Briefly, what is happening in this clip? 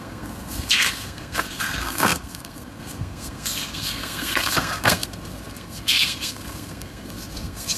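Paper pages of a spiral-bound sketchbook being turned by hand: a series of short, separate rustles and flaps.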